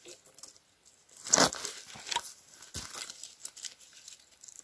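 Hands rustling and scraping as cord is tied around a wooden pole in a clove hitch, with one louder scraping rustle about one and a half seconds in and a short click near three seconds.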